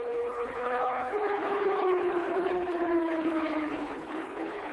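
Engine notes of 1988 Formula 1 cars on track, high-pitched tones falling steadily in pitch; a second, louder engine note comes in about a second in and also drops away.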